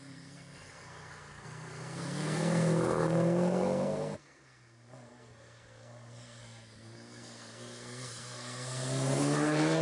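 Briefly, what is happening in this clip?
Three competition cars in turn accelerate hard up a hill-climb road and pass close by, each engine rising in pitch as it revs and gets louder. The first two are cut off abruptly.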